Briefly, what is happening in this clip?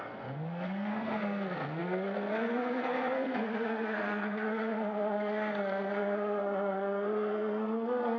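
Ford Fiesta R2 rally car's 1.6-litre four-cylinder engine revving hard on gravel, its pitch climbing and dropping again and again through gear changes and lifts.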